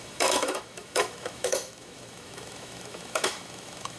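A few sharp clicks and knocks over a low steady background: a short cluster about half a second in, two more around the one- and two-second marks, and a quick double click a little past three seconds.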